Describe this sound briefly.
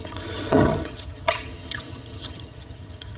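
Water trickling faintly from a glass bottle into a small sample vial.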